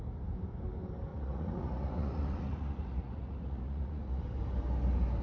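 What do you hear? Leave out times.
Steady low rumble of traffic.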